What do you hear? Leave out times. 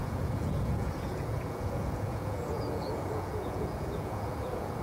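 Wind buffeting the microphone as a low, uneven rumble, with faint bird chirps over it.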